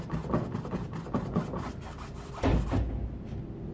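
Paintbrush swishing acrylic paint side to side on a stretched canvas, a quick, irregular run of short scratchy strokes several times a second, with one louder knock about two and a half seconds in.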